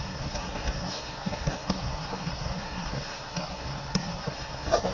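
Pen writing on graph paper on a table: a run of light, irregular taps and scratches as each letter is written, with a slightly louder tap near the end.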